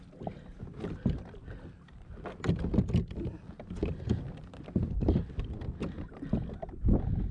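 Paddle and plastic kayak hull knocking and splashing in shallow water: an irregular run of thumps and clunks as the kayak is worked against a fin-style pedal drive stuck fast in the mud. Wind buffets the microphone.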